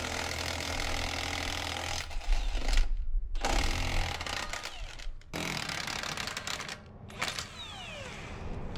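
Cordless impact wrench hammering lug nuts loose to take a wheel off, in three long bursts with short pauses between.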